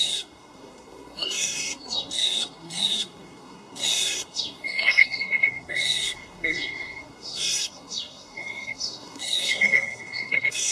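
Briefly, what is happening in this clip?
Songbirds singing: many quick, high chirps and trills repeating throughout.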